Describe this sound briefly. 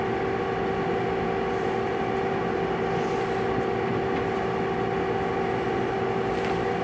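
Steady room hum with two constant pitched tones, like equipment or ventilation running.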